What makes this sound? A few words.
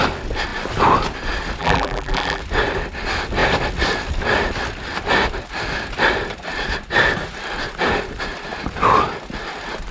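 rider breathing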